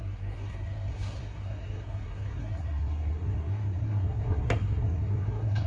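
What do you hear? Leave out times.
Steady low electrical hum from the electric hotplate heating a simmering pan of fish.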